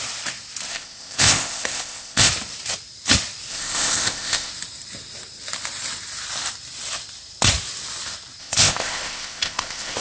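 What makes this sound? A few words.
knocking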